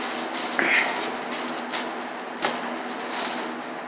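Honeycomb kraft-paper packing wrap crinkling and rustling in intermittent spells as a bottle is unwrapped, with a couple of light knocks.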